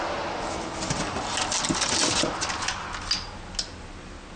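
Plastic bag and cardboard packaging rustling and crinkling as a bagged piston is lifted out of its box, with a run of short crisp clicks in the middle.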